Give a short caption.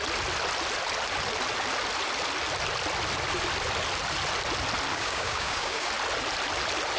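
Shallow river running over gravel and stones, a steady rushing ripple.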